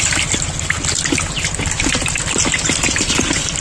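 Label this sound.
water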